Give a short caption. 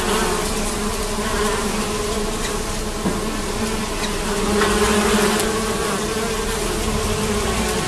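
Many bees buzzing as they forage on corn tassels.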